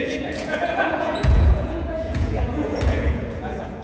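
A basketball bouncing on a hardwood gymnasium floor during play, a few bounces with the loudest about one and a half seconds in, echoing in the large hall, over players' voices.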